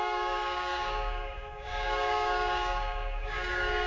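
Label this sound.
goal horn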